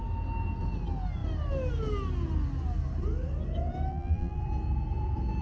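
Emergency-vehicle siren wailing: a steady high tone that slides down over about two seconds, then climbs back up and holds, over a low rumble of street noise.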